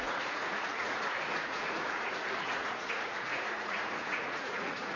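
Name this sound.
applause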